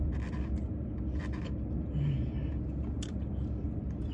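A person eating tacos: chewing and small mouth sounds, with a few short crunchy scrapes and clicks, over a steady low hum in a car's cabin.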